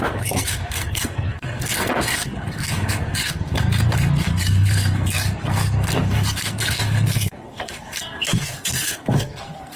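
Steel trowel scraping and tapping mortar across brick steps: a series of irregular scrapes and short clicks. Under it a low steady hum runs and cuts off abruptly about two-thirds of the way through.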